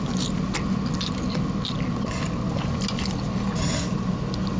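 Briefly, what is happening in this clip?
Close-miked chewing and eating of cooked shabu-shabu beef, with scattered small clicks and snaps as wooden chopsticks touch a ceramic dipping bowl.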